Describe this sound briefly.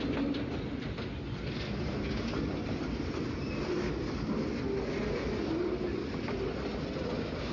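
Railway oil tank wagons rolling slowly past, with a steady rumble of steel wheels on the rails and clicking as the wheels cross rail joints.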